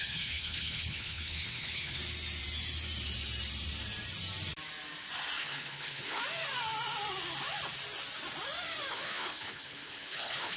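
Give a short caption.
Loud, steady hissing workshop noise.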